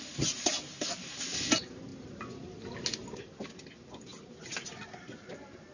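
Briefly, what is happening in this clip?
Cabbage and ground spices frying in mustard oil in a small metal kadai, sizzling while a metal spatula stirs and scrapes the pan.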